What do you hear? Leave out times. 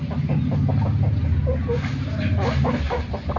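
Ayam kampung, Indonesian free-range village chickens, clucking in short runs of calls, over a steady low hum.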